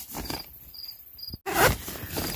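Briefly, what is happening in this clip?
Nylon tent door zipper being worked by hand, with the tent fabric rustling as it is handled.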